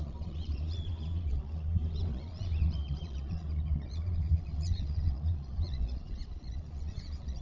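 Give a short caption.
A chorus of wild birds calling in a marsh, many short chirps overlapping, with a steady low rumble underneath.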